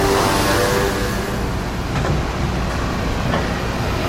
Cianjhen District, Kaohsiung - Construction noise
Construction noise, Traffic Noise, Sony PCM D50
高雄市 (Kaohsiung City), 中華民國, 5 April